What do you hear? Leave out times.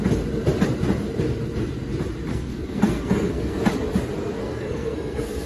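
New York City subway train running close past the platform, wheels clacking over the rail joints.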